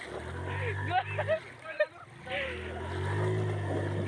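Small motor scooter's engine revving up twice in slow swells as it is ridden and pushed through shallow river water, with short shouts from the men between.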